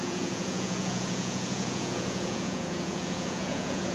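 Diesel train engine running: a loud, steady hum that holds at one pitch.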